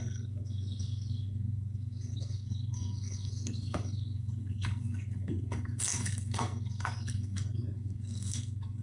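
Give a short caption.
Chocolate hearts being popped out of a flexible silicone mold by hand and set down on a ceramic plate: scattered soft clicks and taps with faint rubbery rustling, over a steady low hum.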